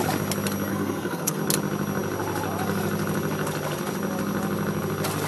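An engine or motor running steadily with a low, even hum, with a few short knocks near the start, about one and a half seconds in and near the end.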